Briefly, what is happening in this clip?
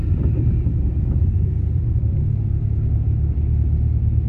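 Dublin Bus city bus running along the road.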